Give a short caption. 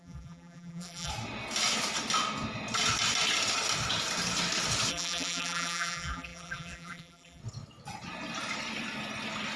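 Water from a hose splashing onto the gravel-strewn glass bottom of an empty aquarium as it begins to fill.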